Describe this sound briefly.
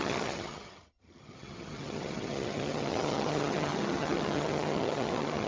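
Steady rushing hiss.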